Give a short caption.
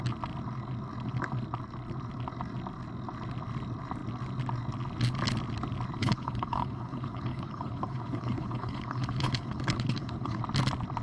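Mountain bike riding over a dirt and gravel track, heard through a camera riding along: a steady rumble with frequent rattles and knocks from the bumps.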